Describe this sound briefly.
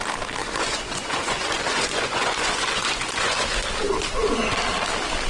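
Feed sacks of rice bran rustling and crinkling as they are pulled open and tipped out onto the ground. The rustling comes in irregular bursts through most of the first two-thirds.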